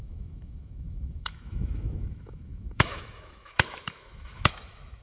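Shotguns firing at driven game birds. There is a fainter shot about a second in, then three loud shots about a second apart, each followed by an echo.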